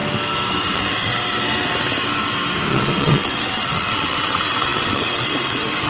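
Electric hand mixer running steadily, its beaters whipping a thick avocado ice cream mixture in a bowl.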